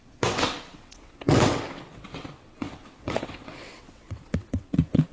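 Small plastic toy figures being handled and set down: a short rustle about half a second in, a sharp knock about one and a half seconds in, then a quick run of light plastic clicks and taps near the end.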